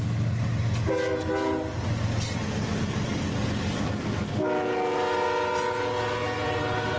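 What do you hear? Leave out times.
Diesel freight locomotive's air horn.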